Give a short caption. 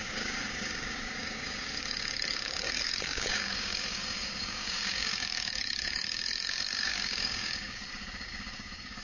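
Quad bike engine running under way on a rough dirt trail, heard from the machine itself.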